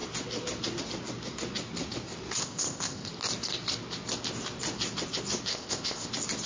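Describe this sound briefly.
Guinea pig crunching a piece of green bell pepper.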